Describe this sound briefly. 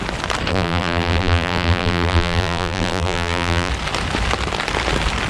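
Rain falling on a tarp shelter overhead: a steady dense hiss of rain with many sharp individual drop hits close by.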